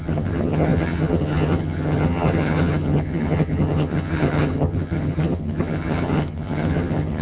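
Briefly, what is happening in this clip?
Wind buffeting the microphone of a helmet-mounted camera on a moving mountain bike, a steady low rumble.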